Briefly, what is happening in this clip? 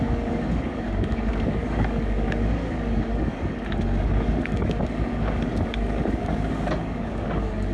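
Backhoe's diesel engine running under load, its pitch dipping and rising as the hydraulics work.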